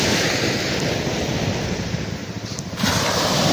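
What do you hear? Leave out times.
Small waves breaking and washing up a sandy beach, with wind buffeting the microphone. The wash eases briefly.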